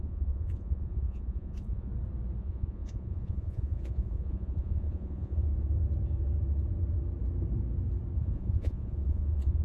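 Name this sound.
car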